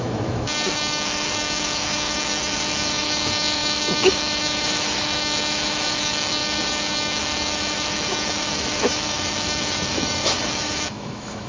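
A steady electric buzz with many overtones switches on about half a second in and cuts off shortly before the end, with a few short clicks over it.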